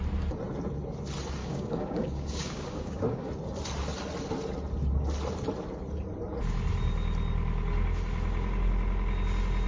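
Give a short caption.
Sailboat's inboard engine running during a slow docking approach, with wind gusting across the microphone.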